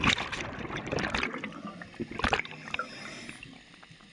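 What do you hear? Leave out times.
Scuba diver breathing through a regulator underwater.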